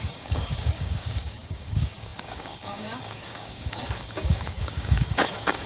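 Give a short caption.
Saddled horses shifting and stepping on grass while riders dismount, with scattered soft knocks and clicks of hooves and tack. A faint steady high-pitched whine sits underneath.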